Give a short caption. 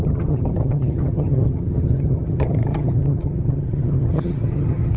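Heavy wind buffeting on a handlebar camera's microphone as a road bike descends at speed. Late on, an oncoming camper van passes close by, adding a rising rush of tyre and engine noise that peaks as it goes past.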